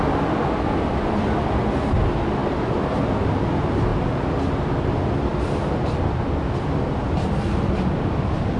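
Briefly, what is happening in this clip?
Steady low background noise with no distinct events, like a fan or machinery running.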